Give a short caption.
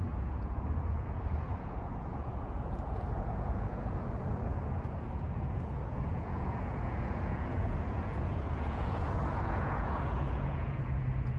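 Road traffic with cars passing by one after another, each swelling up and fading.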